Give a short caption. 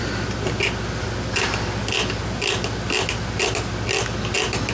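A fine hand scraping tool lightly scraping an iPhone 6 Plus logic board, taking off delaminated board material a little at a time.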